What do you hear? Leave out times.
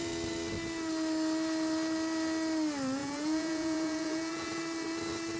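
Disc cutter (cut-off saw) cutting a concrete slab, running at high speed with a steady whine.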